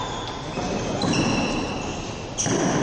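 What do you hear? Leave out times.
Badminton doubles rally.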